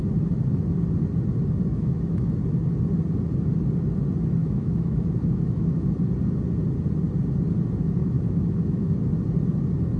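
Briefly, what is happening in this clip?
Steady low roar of an Airbus A330-300's jet engines and rushing airflow, heard inside the passenger cabin in flight, unchanging throughout.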